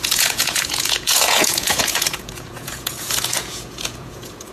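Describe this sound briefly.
A trading card pack's wrapper being torn open and crinkled.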